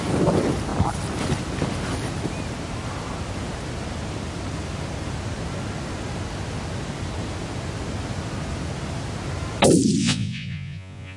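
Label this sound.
rifle shot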